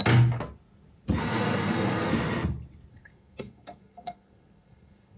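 Electrolux top-loading washing machine starting its cycle: a sharp click as the Start/Pause button is pressed, then a hiss of about a second and a half. A few small clicks follow as the door lock engages, and near the end a steady hiss of water filling begins.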